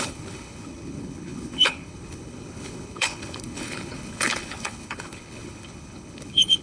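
Handling noise from a chainsaw with a clamped-on metal mill cutting guide being carried: about half a dozen sharp clicks and clinks, spread out, some ringing briefly. The saw's engine is not running.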